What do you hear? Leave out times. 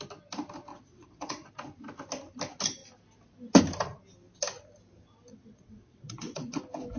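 Irregular light clicks and taps of hand tools and a stiff number 10 copper wire against the terminals and metal box of a fused disconnect switch, as the wire is worked into a terminal.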